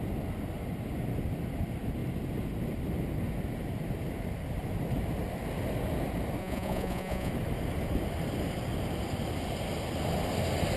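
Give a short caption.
Steady wind rushing over the microphone of a GoPro on a moving road bike.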